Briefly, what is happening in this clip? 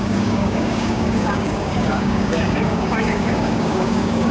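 Food court ambience: a steady low hum, with scattered faint voices of diners nearby.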